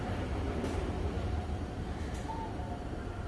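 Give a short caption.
Diesel engine of a Mitsubishi Fuso Aerostar S city bus running with a steady low rumble at the stop as it gets ready to pull away.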